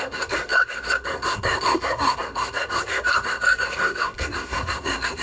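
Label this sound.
wood rasp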